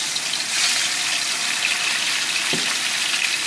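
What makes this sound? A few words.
frying food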